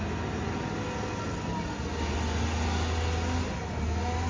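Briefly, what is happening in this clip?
Caterpillar hydraulic excavator's diesel engine running as it digs: a steady low drone that swells and eases a little, with faint whining tones over it.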